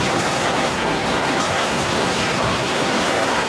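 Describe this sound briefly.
Sawmill machinery running: a Grey Series 2000 reversing belt sawbench and its belt conveyors carrying sawn timber. A loud, steady mechanical noise with a few knocks from the timber.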